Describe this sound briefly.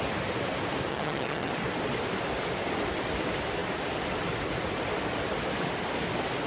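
Shallow rocky stream rushing and splashing over boulders, a steady, even rush of water.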